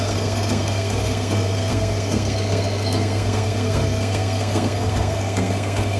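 Steady low mechanical hum with a constant hiss over it, unchanging throughout.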